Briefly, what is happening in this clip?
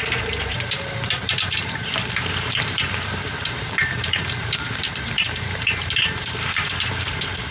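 Batter-coated carrot slices deep-frying in a wok of hot oil: a steady sizzle.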